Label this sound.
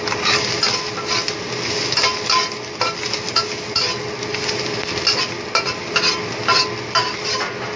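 stir-frying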